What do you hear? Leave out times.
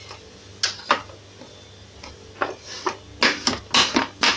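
Metal rolling pin with plastic handles clicking and knocking on a countertop while dough is rolled out, in irregular clusters of sharp taps.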